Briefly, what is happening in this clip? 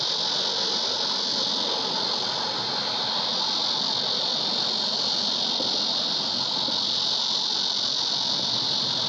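Steady, high-pitched chorus of summer insects, swelling and easing slightly but never stopping.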